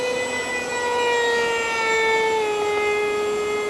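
Electric park jet's brushless motor and 6x4 propeller whining in flight, a faint steady tone that slowly falls in pitch.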